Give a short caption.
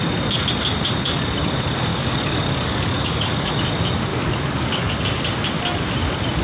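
Night insects calling.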